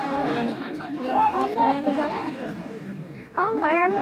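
Spectators' overlapping voices, several people talking and calling out at once, with one louder, high-pitched call near the end.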